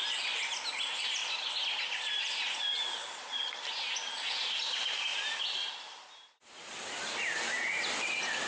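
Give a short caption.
A chorus of forest birds, many calling over one another in short chirps and whistles.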